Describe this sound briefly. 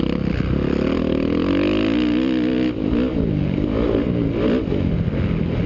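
Honda CRF450R's single-cylinder four-stroke engine revving hard and backing off over and over, heard on board from a helmet camera, as the bike rides through corners and straights.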